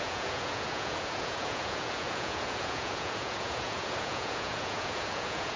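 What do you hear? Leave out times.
A steady, even rushing hiss like running water or static, with no tones or rhythm.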